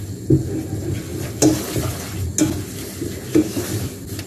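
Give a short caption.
Wooden spoon stirring semolina as it toasts in melted butter in a stainless steel pot: a steady sizzle, with the spoon knocking against the pot at irregular moments.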